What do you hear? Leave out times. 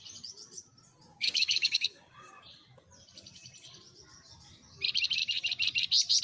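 Caged flamboyan songbird singing.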